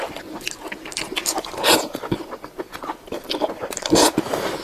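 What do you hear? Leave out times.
Close-miked eating: chewing and crunchy bites, with many sharp clicks throughout.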